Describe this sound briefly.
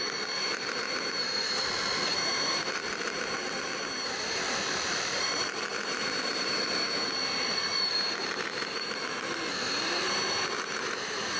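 Radio-controlled model wheel loader working in gravel: a steady high whine from its motors, with motor sounds that rise and fall in pitch several times as it drives and works its bucket.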